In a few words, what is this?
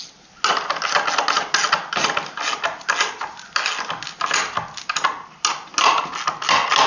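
ratchet wrench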